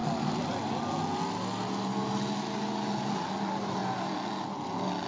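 Derby pickup trucks' engines running hard and revving through open exhaust stacks as the trucks push against each other, the pitch wavering up and down.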